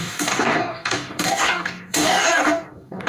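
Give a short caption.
Metal spatula stirring a wet curry in a metal kadai.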